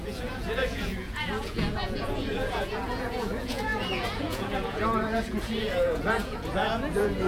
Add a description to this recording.
Indoor market. Short soundwalk around the stalls